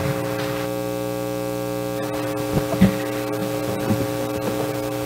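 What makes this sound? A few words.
mains hum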